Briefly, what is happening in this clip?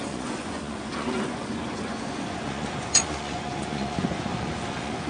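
Steady engine rumble of a cable-laying barge.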